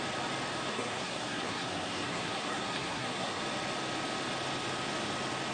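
Steady cabin noise of an Aérospatiale AS350B Écureuil single-engine helicopter in flight: turbine and rotor running with a constant high whine over a dense, even rush of noise, heard from inside the cabin.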